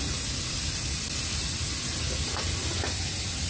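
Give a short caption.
Electric heat gun blowing hot air: a steady hiss over a low hum.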